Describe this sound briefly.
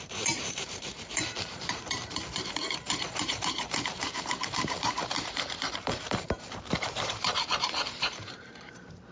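Serrated knife sawing back and forth through a grilled cheese sandwich's dark, crisp toasted bread.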